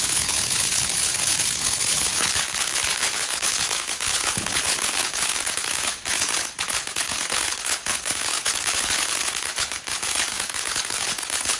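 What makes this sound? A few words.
firework fountain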